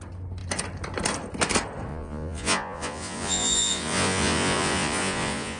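Clicks and clanks of a padlock and latch being worked on a metal roll-up storage-unit door. Then, from about halfway through, the corrugated steel door rattles steadily as it is rolled up.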